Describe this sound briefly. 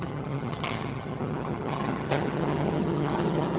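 Skateboard wheels rolling over stone paving, a rough rumble that swells and fades, broken by a few sharp clacks of the board.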